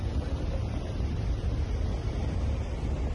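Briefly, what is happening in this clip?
Steady low rumble of wind buffeting the microphone over vehicle road noise while driving.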